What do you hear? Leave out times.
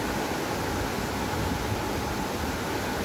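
Nyahururu Falls, a large waterfall, pouring steadily into its pool: a dense, unbroken rush of falling water heard from close below.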